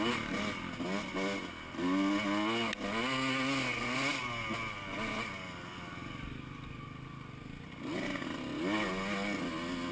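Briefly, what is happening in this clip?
2005 Kawasaki KX125 two-stroke dirt bike with a shorty FMF exhaust being ridden, the engine revving up and easing off over and over, its pitch climbing with each burst of throttle.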